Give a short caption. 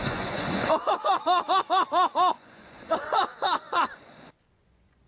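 Rushing, splashing water.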